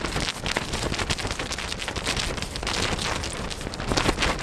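Rain pattering steadily: a dense, irregular patter of many small ticks.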